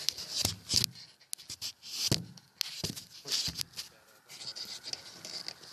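Close rustling and sharp clicks, with people's voices mixed in.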